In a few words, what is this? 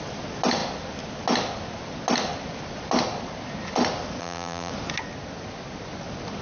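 hammer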